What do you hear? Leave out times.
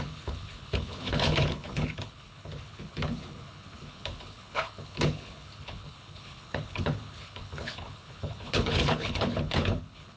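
Prawns and leafy greens sizzling in a frying pan, with a spatula stirring and scraping against the pan. The scraping comes in three louder bouts.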